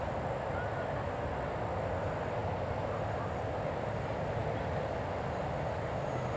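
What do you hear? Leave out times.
Steady, unchanging outdoor mechanical hum with a hiss of noise over it, and a few faint bird chirps.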